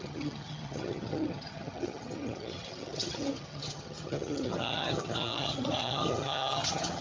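Domestic pigeons cooing, low warbling coos through the whole stretch. About two thirds of the way in, a louder pitched sound pulses four times.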